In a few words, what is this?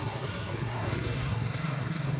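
vehicle engine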